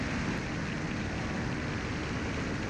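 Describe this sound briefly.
Steady in-flight noise of a light propeller aircraft, its engine and the rushing airflow picked up by a camera mounted on the aircraft. The level steps up and down a little several times.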